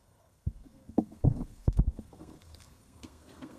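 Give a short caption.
Microphone handling noise as a handheld microphone is set into its stand clip.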